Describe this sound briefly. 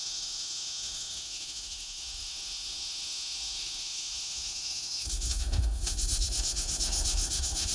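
A cordless drill spins an abrasive wheel against a wet metal lamp part with a steady hiss.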